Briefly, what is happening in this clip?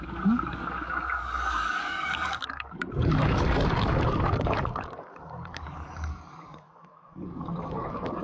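Scuba diver breathing underwater through a regulator.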